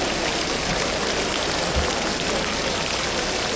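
Steady rain-like hiss of water from the diving pool's surface sprinklers, with a soft low thump a little past halfway.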